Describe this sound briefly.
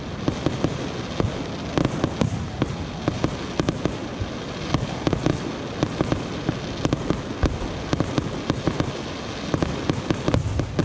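Aerial fireworks display: shell bursts going off in quick succession, a dense, continuous run of bangs and pops that doesn't let up.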